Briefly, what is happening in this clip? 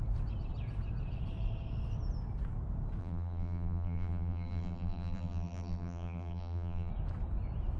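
Birds chirping in short repeated phrases over a steady low rumble.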